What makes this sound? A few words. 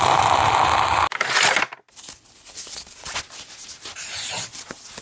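pen on paper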